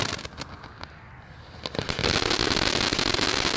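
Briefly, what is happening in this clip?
Black Cat Centrifuge ground fountain firework spraying sparks with a dense crackling hiss.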